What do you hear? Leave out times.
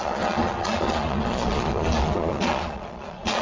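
Irregular knocks and clanks over a rolling rumble as a loaded pallet of boxes is worked with a manual pallet jack inside a box truck's cargo area.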